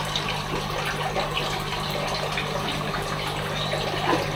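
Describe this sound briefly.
Water running steadily into a small tank, trickling and splashing with many small drips, over a low steady hum.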